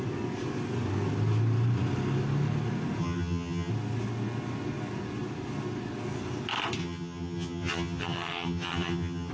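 Hair-cutting scissors snipping through hair five or six times in quick succession, starting about six and a half seconds in, over a steady low hum.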